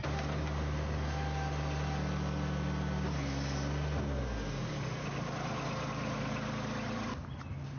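Bobcat MT100 mini track loader's diesel engine running under throttle as the machine drives off the truck ramps and travels. Its pitch drops a little about four seconds in, and it runs somewhat quieter from about seven seconds in.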